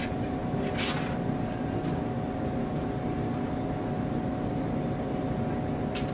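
Steady room hum with a utensil clicking against the pie dish twice, once about a second in, the louder of the two, and again near the end, as a slice of pie is cut and lifted out.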